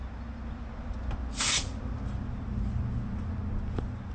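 A short burst of hissing compressed air from an air hose about one and a half seconds in, over a low steady hum.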